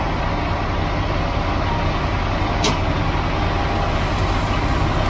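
Steady low rumble, with one short, sharp hiss of air about three seconds in, from air-filling a semi truck's tire with an air hose and chuck.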